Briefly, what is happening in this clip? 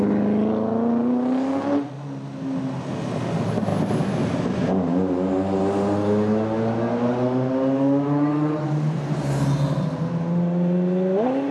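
Ferrari supercar exhausts, among them an F40 and a 360, in a series of short clips. The engines accelerate hard, the pitch climbing through each gear and dropping back at every upshift, and the cars pass close by.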